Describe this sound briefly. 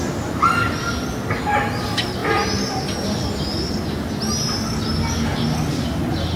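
Small birds chirping: many short, high chirps repeating throughout.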